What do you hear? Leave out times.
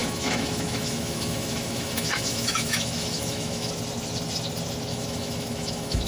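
Egg-dipped eggplant shallow-frying in hot oil in a nonstick skillet.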